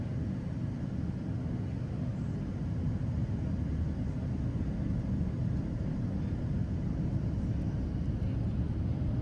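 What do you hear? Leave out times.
Boeing 777-300ER cabin noise: a loud, steady, deep rumble of engines and airflow heard from inside the cabin.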